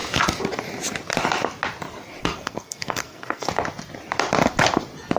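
A sticky label being peeled off a cardboard toy box, with irregular crackling and small tearing sounds throughout.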